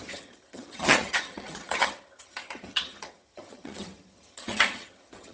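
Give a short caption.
Footsteps going down a flight of stairs.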